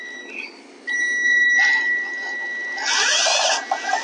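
Cordless drill driving a self-tapping screw into a steel radiator mounting bracket. A high, steady motor whine stops briefly near the start and resumes about a second in. About three seconds in it turns louder and harsher as the screw grinds at the metal; the self-tapper is getting worn down.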